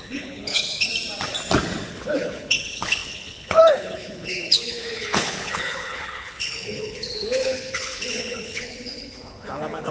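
Badminton doubles rally: sharp racket hits on the shuttlecock every second or so, the loudest about three and a half seconds in, with shoes squeaking on the court mat and players' shouts, echoing in a large hall.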